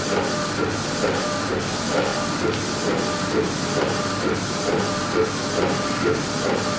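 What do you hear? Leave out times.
Epson-based A4 flatbed inkjet printer running mid-print on a T-shirt.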